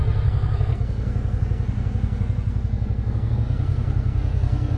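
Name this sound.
motorcycle engine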